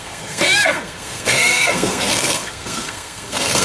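Handheld pneumatic tool run in four short bursts, each a hiss of air with a whine that rises and falls as the tool spins up and stops.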